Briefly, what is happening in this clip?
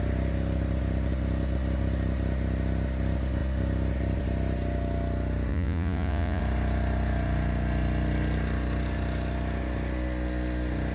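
Harbor Freight Storm Cat 900-watt 63cc two-stroke generator engine running steadily under an electrical load of fans and a halogen lamp. Its engine note shifts several times as the loads are switched off and on, bending in pitch and settling again quickly.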